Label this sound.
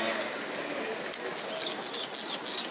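bird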